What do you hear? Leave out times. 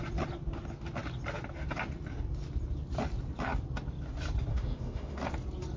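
Hands sorting fresh wild greens on a metal tray: light rustling of leaves and scattered sharp clicks and ticks as stems are picked and dropped, over a low outdoor rumble.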